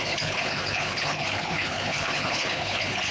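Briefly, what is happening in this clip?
Tractor diesel engine running steadily under load while a reverse-rotation rotavator churns dry, grassy ground. Its blades throw soil and debris in a dense, continuous rattle.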